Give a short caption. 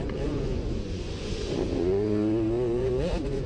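Youth motocross bike engine heard close up from the bike itself, revving up and dropping back again and again as the rider accelerates, shifts and shuts off around the dirt track.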